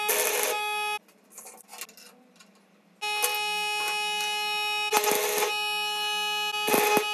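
An electric power tool motor runs with a steady high whine as metal is worked in the shop. The whine cuts off abruptly about half a second in and starts again about two seconds later. Short bursts of harsher noise come three times as the tool works the metal.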